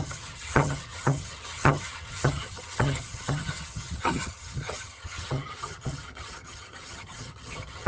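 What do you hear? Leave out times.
A hand tool working an old wooden board in repeated back-and-forth strokes, rubbing and rasping.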